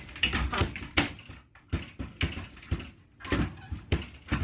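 Irregular wooden knocks and clatter, a dozen or so, as a wooden crib is pried and worked apart by hand.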